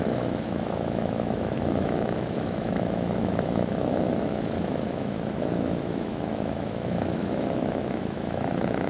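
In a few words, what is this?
cat purr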